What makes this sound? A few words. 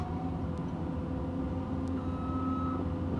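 construction machinery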